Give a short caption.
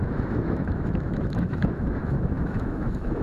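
Wind buffeting the microphone of a camera carried on a mountain bike riding downhill on a dirt trail.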